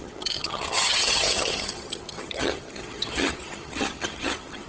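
Close-miked crunching of a crispy deep-fried shrimp donut being chewed: a dense crackle about a second in, then separate crunches about every half second.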